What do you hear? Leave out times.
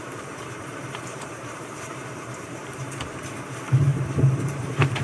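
Pages of a spiral-bound exam booklet being flipped over on a wooden book stand.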